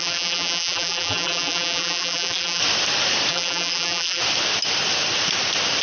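Scattered light metal clicks and taps as a wrench is fitted onto a nut on a power steering rack's pinion housing, the loudest about a second in and again about four seconds in, over a steady hiss.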